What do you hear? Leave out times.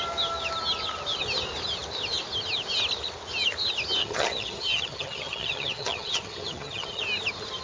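A flock of young chickens peeping.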